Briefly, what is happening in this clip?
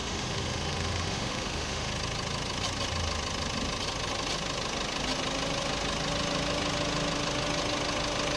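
Ford Aspire engine idling under the bonnet while the AC compressor runs, its clutch engaged and the system taking a refrigerant charge.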